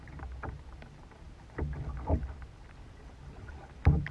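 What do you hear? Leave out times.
A kayak being paddled with a two-bladed paddle.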